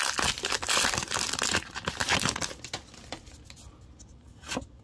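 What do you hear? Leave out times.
Foil Pokémon TCG booster pack torn open and crinkled by hand.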